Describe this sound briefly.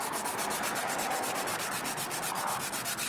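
An electric angle grinder with a sanding pad running against a steel knife blade, its motor hum wavering as the pad is pressed and eased along the blade. In the long middle stretch the grinder's hum is gone and there is a rough, steady rasp of sandpaper rubbed over a wooden knife handle by hand.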